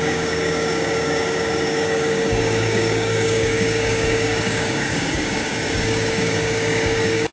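Steady hum of running machinery, a motor or fan, with a steady whine through it; a deeper hum joins about two and a half seconds in, and the sound cuts off suddenly near the end.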